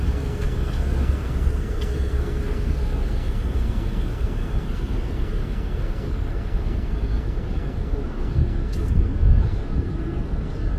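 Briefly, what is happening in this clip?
City street traffic.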